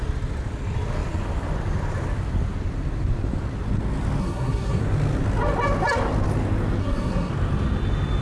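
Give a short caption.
Roadside traffic: engines and tyres of passing vehicles.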